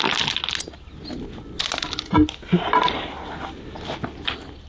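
Large natural slate slab being tipped over and set down on soil and gravel chippings. Gravel crunches and rattles under and against the stone, a short dull knock comes about two and a half seconds in as the slab settles, and smaller scrapes and clinks follow as it is shifted into place.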